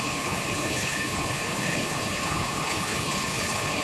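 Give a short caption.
Three-spindle pneumatic CNC router cutting a wooden board: a steady high spindle whine over the noise of the bit working the wood.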